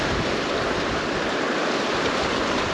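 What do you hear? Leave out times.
Steady rushing noise of a shallow creek's current, mixed with wind buffeting the microphone.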